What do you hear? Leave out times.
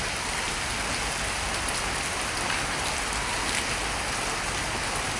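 Heavy rain pouring steadily onto a wet road, grass and leaves.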